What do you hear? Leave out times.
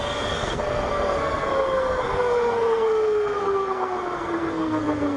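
Electric go-kart motor whining under way.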